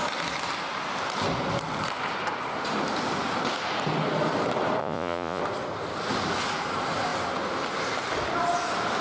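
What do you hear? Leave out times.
Ice hockey play in a rink: skate blades scraping and carving the ice, with occasional sharp clicks of sticks and puck.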